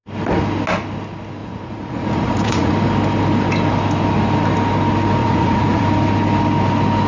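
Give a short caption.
Pakora batter of potato, onion, red lentils and gram flour being mixed by hand in a plastic bowl, with a soft squishing, over a steady electrical hum.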